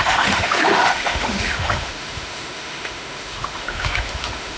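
Bare feet wading through shallow muddy water, sloshing and splashing in uneven steps. The splashing is loudest in the first second, then quieter with a few more splashes near the end.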